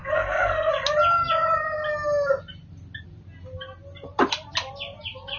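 A rooster crows once, one long call lasting about two and a half seconds that falls slightly at the end. Afterwards small birds chirp quickly and repeatedly, with two sharp clicks a couple of seconds apart.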